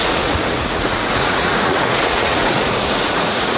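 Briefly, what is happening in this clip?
Calm ocean surf: small waves washing up on a sandy beach.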